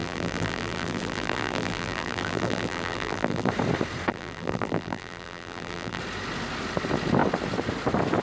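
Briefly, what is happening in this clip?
Bus driving along a road, heard from inside the cabin.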